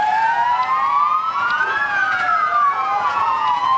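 Two police sirens wailing, each slowly rising and falling in pitch and out of step with the other, so their tones cross back and forth.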